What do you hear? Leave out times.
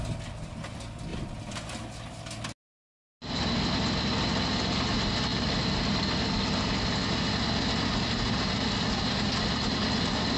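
A Fiatagri tractor and New Holland small square baler running in the field, with a rapid clattering from the baler. After a short break of silence, the engine of a bale wagon runs steadily while it tilts a stack of square bales upright.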